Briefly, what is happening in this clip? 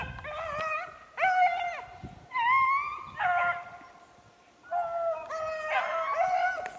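A pack of young beagles baying on a rabbit's trail.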